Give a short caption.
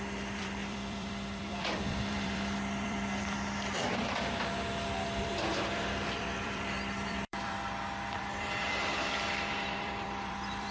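Elliott boom truck running steadily with a constant engine hum.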